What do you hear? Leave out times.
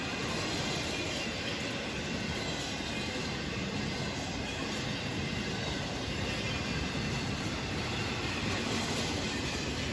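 Intermodal freight cars of a Florida East Coast Railway train rolling past close by: the steady running noise of steel wheels on the rails with a light clickety-clack.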